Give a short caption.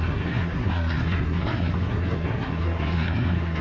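Portable cement mixer running steadily, its motor humming low as the drum turns.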